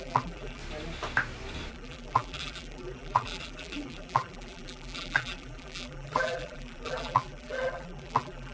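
A clock ticking steadily once a second, with a few softer sounds between the ticks late on.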